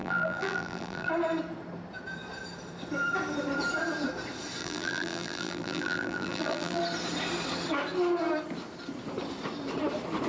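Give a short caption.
SEPTA Kawasaki K-car trolley's steel wheels squealing on curved track.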